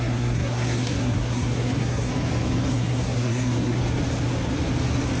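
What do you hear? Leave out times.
Steady low hum with an even background noise of a large warehouse store's building machinery, unchanging throughout.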